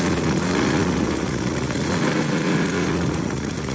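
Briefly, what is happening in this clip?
CISON FG-VT9 9cc V-twin four-stroke air-cooled model gasoline engine running steadily.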